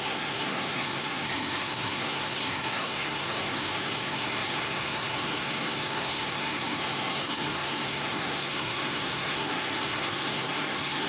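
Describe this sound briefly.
Honda CB400D Super Hawk III's air-cooled parallel-twin engine idling steadily through a nearly straight-piped exhaust.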